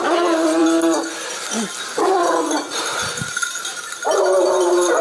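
Grand Bleu de Gascogne hounds baying in long drawn-out howls: three bouts, one at the start, a shorter one about one and a half seconds in, and a longer one from about three and a half seconds in.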